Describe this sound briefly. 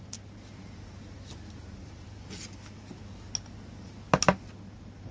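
Light clicks and taps from handling a picture frame as it is turned over.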